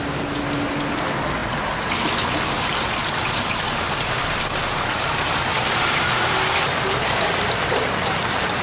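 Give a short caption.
Whole chickens deep-frying in a commercial fryer: the hot oil bubbles and crackles steadily, like rain, over a steady low hum.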